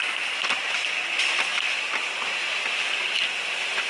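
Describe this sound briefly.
Inside a vehicle jolting slowly over a rough, rutted dirt track: irregular clicks and knocks from the body and loose things rattling as it bumps along, over a steady hiss.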